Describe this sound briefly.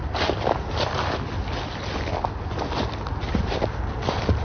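Footsteps walking through dry leaf litter on a woodland path, a short rustle with each step at an uneven walking pace.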